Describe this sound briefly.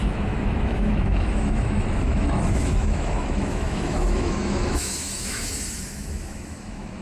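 City street traffic: buses and a truck running past, with a steady low rumble.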